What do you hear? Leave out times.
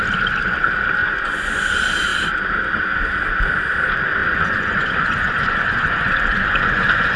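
Underwater sound picked up through a GoPro's waterproof housing.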